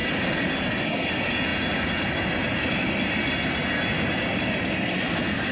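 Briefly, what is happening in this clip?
Freight train of covered hopper cars rolling past at close range: a steady rumble of steel wheels on rail with clattering over the rail joints, and thin high-pitched tones held above it.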